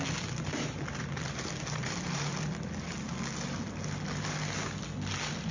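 Crinkly plastic bags of Toblerone Tiny chocolates rustling as they are handled and sorted in a cardboard box, with two sharp knocks, one about a second in and one near the end.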